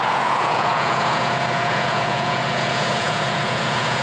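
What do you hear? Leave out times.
Union Pacific manifest freight train approaching, its locomotive horn sounding in long held blasts over the diesel rumble, which grows steadily louder as the train nears.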